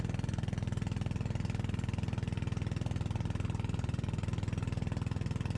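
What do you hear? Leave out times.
Motorised outrigger boat (bangka) engine running steadily under load while towing a bamboo raft.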